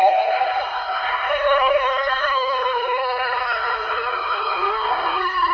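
Siren sound wailing, several overlapping tones sliding slowly down in pitch together.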